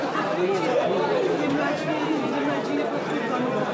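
Speech over the chatter of a crowd in a large, busy hall.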